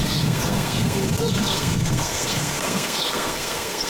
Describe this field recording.
walk through the village with binaural microphones, from time to time manipulating objects. recorded together with Ginte Zulyte. Elke wearing in ear microphones, Ginte listening through headphones.